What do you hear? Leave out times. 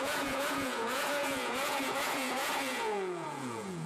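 Ferrari 458 Italia's flat-plane V8 revving through a Fi valvetronic catback exhaust.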